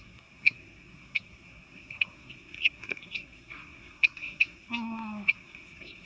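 Newly hatching Silkie chick peeping from the cracked egg: a dozen or so short, high, rising peeps at irregular intervals. About four and a half seconds in comes a single low, slightly falling cluck of about half a second from the brooding Silkie hen.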